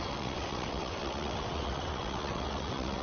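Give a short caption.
Steady low rumble of city background noise, with a faint thin high tone held above it.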